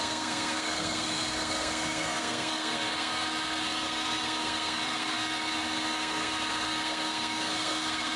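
Electric air blower running steadily at a constant high whine, inflating a clear plastic water walking ball.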